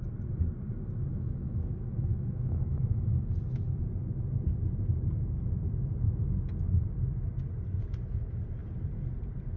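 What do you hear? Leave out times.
Steady low rumble of road and engine noise inside a moving car's cabin as it drives along an asphalt highway.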